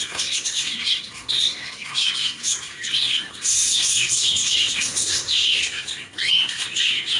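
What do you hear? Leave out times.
Caged budgies chattering: a dense, unbroken stream of high chirps and warbles from several birds at once.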